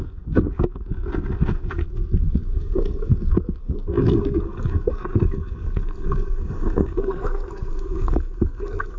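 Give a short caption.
Muffled churning and gurgling of water around a camera held underwater.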